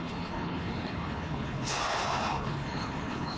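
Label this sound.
breathing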